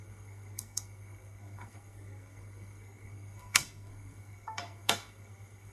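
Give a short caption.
Light clicks over a steady low electrical hum.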